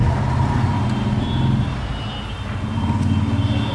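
Steady low background hum with faint high tones joining about a third of the way in.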